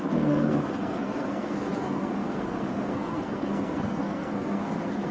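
Steady background hum and hiss of room noise, with a brief low pitched hum about half a second in.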